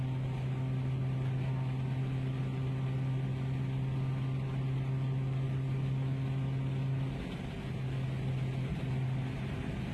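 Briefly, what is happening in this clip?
Four-cylinder car engine heard from inside the cabin, droning steadily at high revs under highway speed, with tyre and wind noise.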